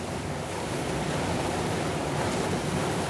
heavy duty waves splashing among rocks, squeezing into a narrow passage.
Porto, Portugal, 30 September 2013, 14:51